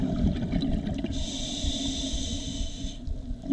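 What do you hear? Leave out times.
Scuba breathing heard from inside an underwater camera housing.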